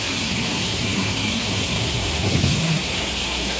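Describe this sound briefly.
Steady hiss of rushing water, a waterfall or rapids feeding a swimming hole.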